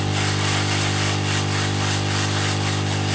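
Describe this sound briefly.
Hot air rework station blowing steadily while reflowing solder paste under surface-mount LEDs. Its fan motor gives a steady hum under a hiss of air from the nozzle.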